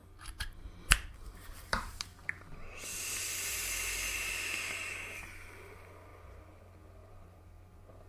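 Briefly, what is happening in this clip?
Sub-ohm vape draws on a Joyetech eVic Primo mod with a rebuildable dripping atomizer fired at 105 watts on a 0.13-ohm coil.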